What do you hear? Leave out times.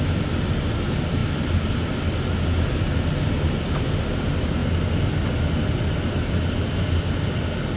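Steady engine and road rumble heard from inside a moving vehicle's cabin.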